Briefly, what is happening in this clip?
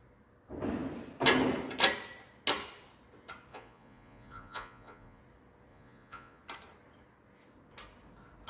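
Hands handling tools and parts at a workbench.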